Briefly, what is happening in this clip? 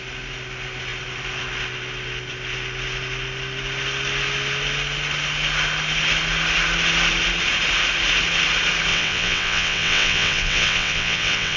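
Sport motorcycle's engine running under way, with steady wind rush over the microphone.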